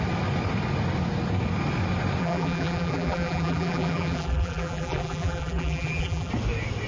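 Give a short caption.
Fire trucks' diesel engines idling with a steady low rumble, changing abruptly at several cuts.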